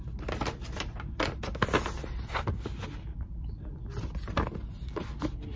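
Paper rustling and crinkling as a printed order invoice is handled and held up, with irregular sharp crackles and a brief lull a little past the middle.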